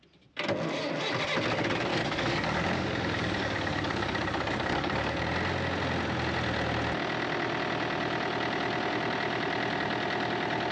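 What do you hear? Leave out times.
Old tractor engine running while its front-end loader lifts a bulk bag of bait, the engine speed changing a couple of times.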